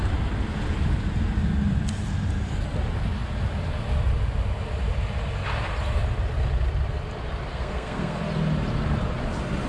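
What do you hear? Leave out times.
Road traffic on a busy city boulevard, heard while riding a bicycle along it: cars and buses passing over a steady low rumble, with a few faint clicks.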